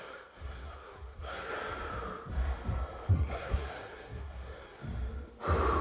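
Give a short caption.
A man breathing heavily and deliberately through the cold of an ice bath.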